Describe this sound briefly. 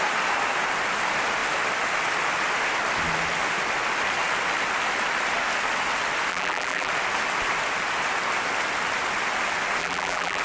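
Large audience applauding steadily.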